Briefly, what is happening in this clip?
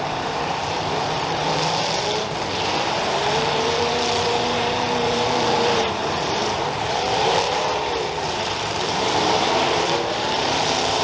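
Several demolition derby cars' engines revving up and down over and over, overlapping, as the cars push and ram each other, with a few short bangs of impacts.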